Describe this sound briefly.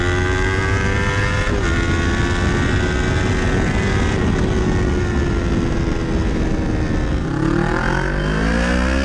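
Yamaha R3's 321 cc parallel-twin engine through a Leo Vince full-system exhaust, ridden on the road. The exhaust note climbs with the revs and drops back at each gear change, again and again.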